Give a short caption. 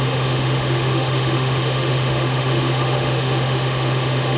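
Kitchen exhaust fan running: a steady low hum under an even hiss.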